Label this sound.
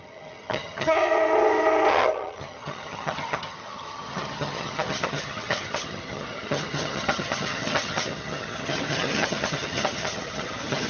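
train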